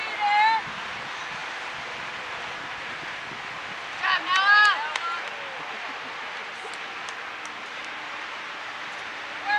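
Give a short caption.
Distant voices shouting short calls across an outdoor soccer field during play, over a steady outdoor background hiss.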